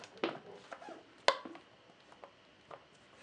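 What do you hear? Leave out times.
Scattered knocks, clicks and brief rustles of handling as a person moves about and picks up an electric bass guitar.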